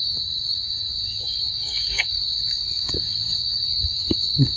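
Steady high-pitched drone of insects in the undergrowth, with a few faint clicks and two short falling calls from the monkeys near the end.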